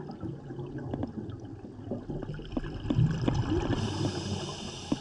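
Underwater water noise: low bubbling and gurgling with scattered small clicks, and a steady high hiss for about a second near the end.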